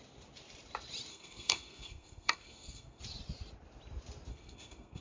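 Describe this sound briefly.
Hockey stick blade clacking against a rubber puck on a trampoline mat.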